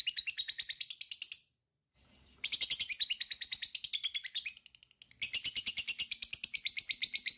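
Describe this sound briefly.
Peach-faced lovebird in a blue colour mutation giving its long 'ngekek' chatter.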